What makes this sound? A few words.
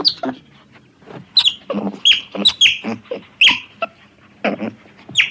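duck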